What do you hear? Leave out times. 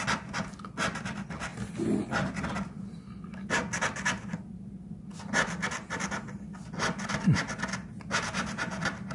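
A metal coin scratching the coating off a paper scratch-off lottery ticket, in repeated bursts of quick strokes with short pauses between them.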